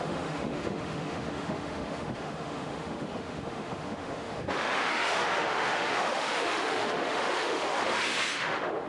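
2005 Sea Ray 200 Sundeck under way at cruising speed: a steady engine drone with water and hull noise. About halfway through it changes abruptly to loud wind rushing over the microphone.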